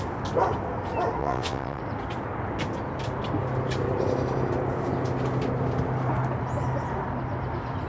Mountain blvd. Oakland - Daisy and Roy and the chickens - Mountain blvd. Oakland - Daisy and Roy and the chickens
goats Daisy and Roy fighting for their food, chickens also fighting for theirs